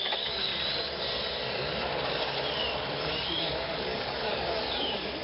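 Stock-class Jabber RC motorcycle's motor whining at lap pace, its pitch rising and falling several times as the bike speeds up and slows for the corners.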